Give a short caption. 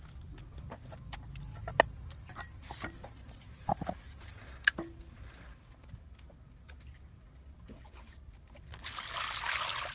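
Water trickling and pouring, with scattered sharp clicks and knocks.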